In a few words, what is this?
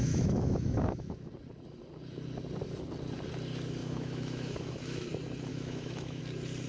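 pressure washer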